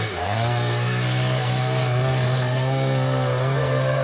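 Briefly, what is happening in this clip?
Small New West two-stroke chainsaw at full throttle, cutting through the trunk of an old mahogany tree.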